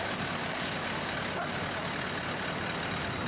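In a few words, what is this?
wind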